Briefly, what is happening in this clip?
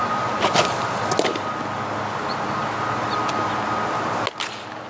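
Baseball glove catches.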